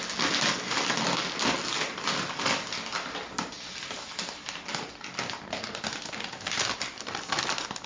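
Paper grocery bag rustling and a plastic snack bag of tortilla chips crinkling as a hand rummages and pulls the chip bag out, a dense run of irregular crackles that dies away near the end.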